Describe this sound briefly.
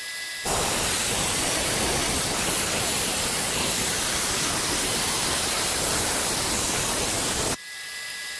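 Water-cooled rock saw cutting through an agate nodule: a steady, loud hissing grind.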